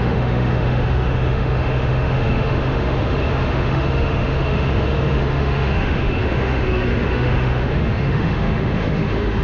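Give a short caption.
Scooter engine running at road speed, with heavy wind and road noise over the microphone. The engine note drifts slowly up and down as speed changes, with a faint high whine that comes and goes.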